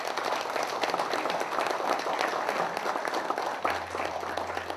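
A roomful of people applauding, many hands clapping together and starting to die away near the end.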